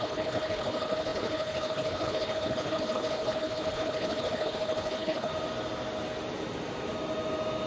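TIG welding arc on exhaust header tubing: a steady hissing buzz with a constant mid-pitched hum, dipping briefly about six and a half seconds in.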